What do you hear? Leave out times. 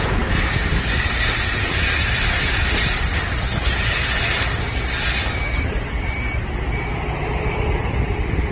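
Wind buffeting the microphone: an uneven low rumble with a steady hiss of open-air harbour ambience.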